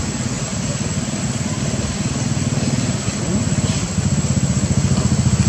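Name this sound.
engine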